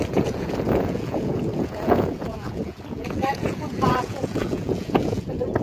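Steady wind rumble on the microphone aboard a small wooden rowing boat at sea, with the wash of open water. Brief indistinct voices come in about halfway through.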